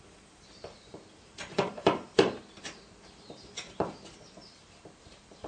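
Screwdriver working the screws of a plastic smoke-alarm mounting plate on a ceiling: scattered small clicks and scrapes, with a quick run of sharper clicks about one and a half to two and a half seconds in.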